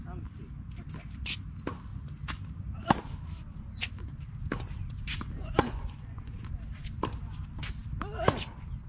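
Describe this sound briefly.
A tennis rally.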